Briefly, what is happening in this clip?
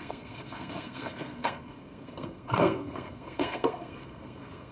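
Household objects being handled and set down: a series of light knocks and clunks.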